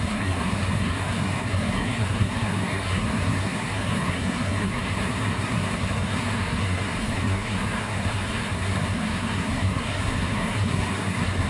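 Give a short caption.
High-performance powerboat engines running steadily at speed, a constant low drone with the rush of wind and water over it.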